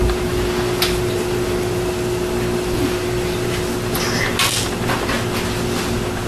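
Room tone with a steady hum, a faint click about a second in and a brief scuff about four and a half seconds in.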